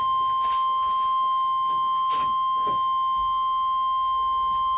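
NOAA Weather Radio warning alarm tone: a single steady, high, unbroken beep that cuts off sharply near the end. It signals that a warning message is about to be read.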